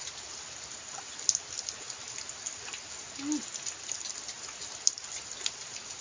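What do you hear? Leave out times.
Steady rain falling, with scattered drops tapping close by throughout.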